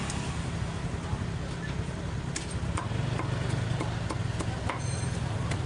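A cleaver chops through roast pork onto a thick wooden chopping block: a run of sharp chops, about three a second, starting around halfway through. A steady low engine-like hum runs underneath.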